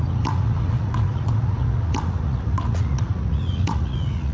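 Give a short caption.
Outdoor ambience.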